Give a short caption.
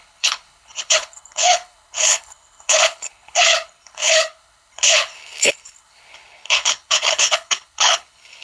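Hand file rasping along the edge of a small aluminum hinge piece, deburring it.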